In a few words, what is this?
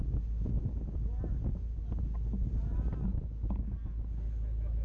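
boat engine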